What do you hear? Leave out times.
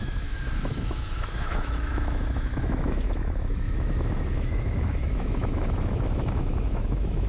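Riding sound of a faired sport motorcycle: wind buffeting the microphone over the running engine.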